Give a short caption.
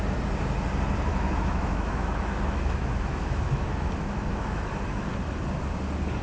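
Steady low rumble of vehicle traffic in a city street.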